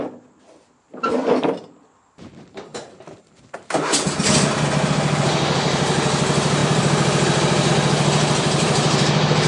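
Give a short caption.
A quick run of sharp metallic clicks and knocks.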